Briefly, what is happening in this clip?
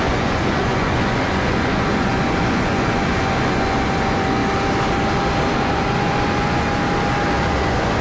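Sportbike engine running at road speed under steady wind rush, its pitch creeping slowly upward.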